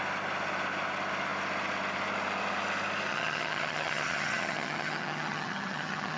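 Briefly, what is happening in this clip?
John Deere 8300 tractor's six-cylinder diesel engine running.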